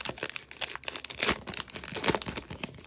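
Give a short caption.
Foil trading-card pack wrapper being torn open and crinkled by hand, a dense run of irregular crackles.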